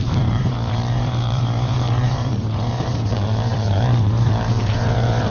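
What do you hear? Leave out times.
Gas-powered string trimmer running steadily at working speed while its line cuts grass.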